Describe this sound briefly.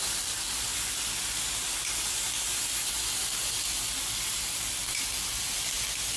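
Slices of beef sizzling steadily on a hot tabletop grill plate.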